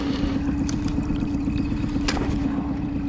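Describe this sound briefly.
Boat motor running steadily at one even pitch, with a low rumble beneath and a few faint clicks over it.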